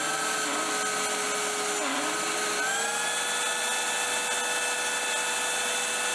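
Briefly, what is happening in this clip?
Black+Decker belt sander running with a steady motor whine while a steel knife blade is ground on its belt. The pitch sags as the blade is pressed on and rises again when the pressure comes off, several times over.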